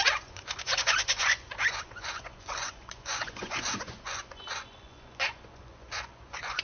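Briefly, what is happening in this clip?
A crowd of parrot chicks calling together: many short, overlapping chirping calls with no pause, the begging chatter of a large brood.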